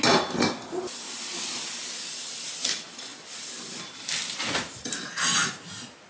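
Metal curtain rod clattering and scraping as a curtain is worked off it: sharp knocks in the first second, a steady hiss of fabric sliding along the rod, then more knocks and scrapes near the end.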